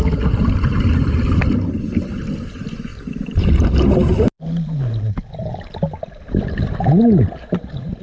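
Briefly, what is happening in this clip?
Scuba divers' exhaled bubbles from their regulators, recorded underwater: low gurgling and rumbling in repeated surges, with a few short wavering tones.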